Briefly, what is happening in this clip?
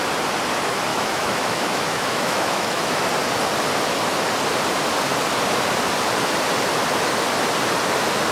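Breitach mountain river rushing over rocks in white water.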